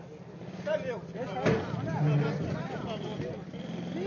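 Several voices talking and calling out over one another in a street argument, over the steady low hum of a running vehicle engine. A single sharp knock comes near the middle.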